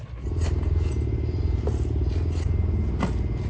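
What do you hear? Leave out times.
Hand weeding tool scraping and digging in garden soil.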